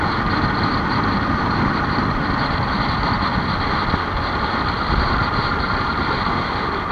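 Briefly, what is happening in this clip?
A vehicle driving steadily along a road: constant engine and road noise with no change in pace.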